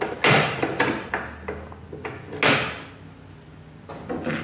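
Operating handle of a 1916 Burroughs Class 3 adding machine being pulled, its old mechanism giving a series of metallic clacks and clicks, with two sharper knocks about half a second and two and a half seconds in.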